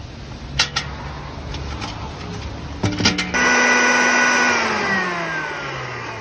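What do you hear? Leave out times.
A few sharp clicks and knocks.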